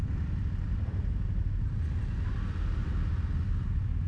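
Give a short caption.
BMW GS adventure motorcycles riding.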